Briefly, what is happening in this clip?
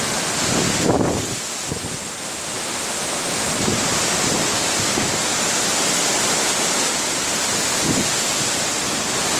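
Cyclone-force wind rushing through trees and coconut palms: a loud, steady rush of noise.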